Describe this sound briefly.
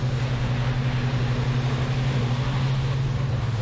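Boat engine running steadily under way, a constant low drone, with wind and water hiss on the microphone.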